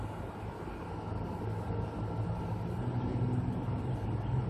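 2014 York heat pump outdoor unit running: a steady hum from its Bristol R410A reciprocating compressor and condenser fan, slowly growing louder. The compressor is sweating all over, which the owner takes for an overcharge with liquid getting back to the compressor.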